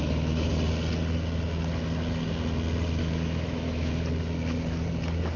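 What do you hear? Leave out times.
Diesel farm tractor engine running steadily as it hauls a loaded trailer through shallow river water, with splashing from the wheels. The sound slowly fades as the tractor moves away.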